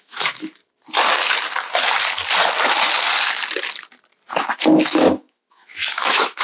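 Clear plastic wrapping crinkling and a fabric drawstring bag rustling as a tripod is pulled out of its bag: a few short rustles, then one long crinkle of about three seconds, then more short rustles near the end.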